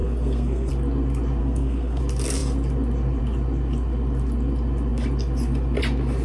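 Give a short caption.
Close-up eating sounds: crunching bites of raw cucumber and wet chewing, with scattered small clicks of a spoon against a plate. A steady low hum runs underneath.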